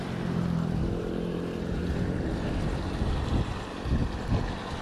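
Water pouring from a culvert outflow into a pool, with wind buffeting the microphone. A steady engine hum joins it for about two seconds early on, and a few dull thumps come near the end.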